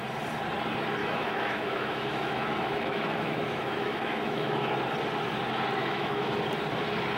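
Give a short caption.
Three CP 1900-class diesel locomotives hauling a loaded coal train, their engines working under load in a steady deep drone that grows louder as they approach.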